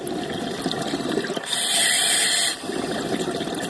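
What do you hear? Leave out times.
Scuba regulator breathing underwater.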